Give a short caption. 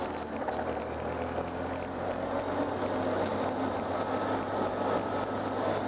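Lancia Delta's engine running at a fairly even level while the car drives on tarmac, heard from inside the cabin with road noise.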